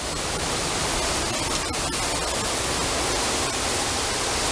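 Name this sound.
wind and rain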